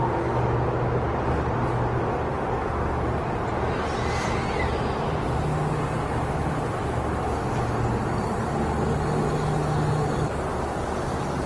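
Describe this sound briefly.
Steady low machine drone from deck-building work next door.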